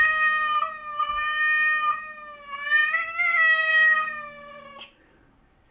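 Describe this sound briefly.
Domestic cat yowling.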